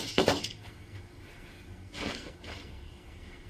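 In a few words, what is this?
hula hoop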